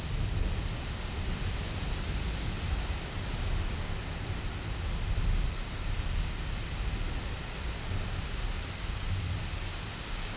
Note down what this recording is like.
inside church ... outside thunderstorm ... open lavalier mics on T bar on mini tripod ... background noise ...